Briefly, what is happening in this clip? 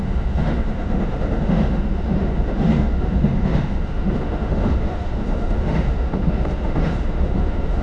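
The inside of a JR Joban Line commuter train car running at speed: a steady low rumble of wheels on rail, with scattered clicks as the wheels cross rail joints.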